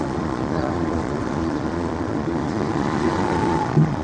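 Steady rumble of road traffic from passing cars, with a short knock at the very end.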